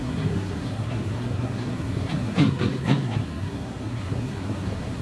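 Steady low room hum, with a cluster of soft taps about two and a half seconds in and a couple more near the end as a stylus writes on a touchscreen.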